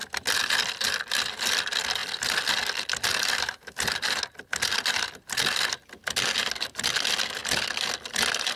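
Loose brass 9mm cartridges rattling and clicking in a MagPump 9mm magazine loader as rounds are added to top off a Glock magazine: a rapid, irregular clatter with brief pauses.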